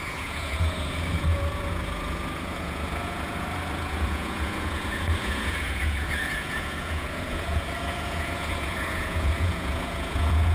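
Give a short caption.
Go-kart motor running flat out around a track, its pitch rising and falling with speed through the corners, over a steady low rumble from the kart and track, with a few short knocks.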